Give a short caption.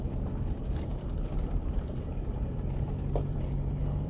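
A vehicle's engine running steadily under a low road rumble while driving.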